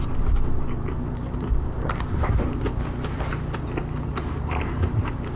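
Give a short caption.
A person biting into and chewing a Korean-style toast sandwich of toasted white bread, egg, cabbage and bacon, with small wet mouth clicks throughout.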